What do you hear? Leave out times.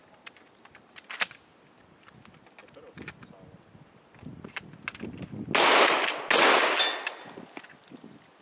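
Pump-action shotgun firing.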